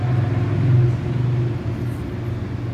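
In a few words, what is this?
machine hum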